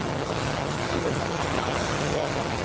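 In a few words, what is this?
wind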